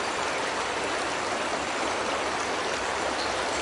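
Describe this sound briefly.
Steady, even rush of water from a cascading waterfall.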